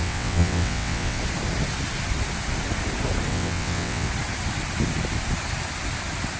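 Water splashing down a tiered stone cascade in a steady, even rush.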